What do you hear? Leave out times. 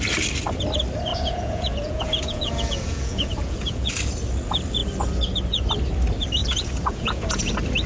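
Young chicks peeping over and over in quick, high cheeps, with a hen's low clucks now and then.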